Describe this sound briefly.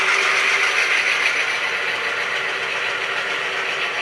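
Two HO-scale Athearn Genesis GP9 model locomotives running together, their Soundtraxx Tsunami and TCS WOW Diesel sound decoders playing EMD 567 diesel engine sound through small onboard speakers.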